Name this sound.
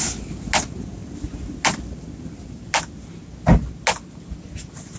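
clicks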